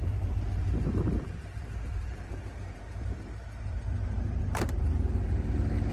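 A 350 V8 with headers and Flowmaster mufflers idling with a steady low exhaust rumble. About four and a half seconds in, the passenger door is shut with a single sharp thud.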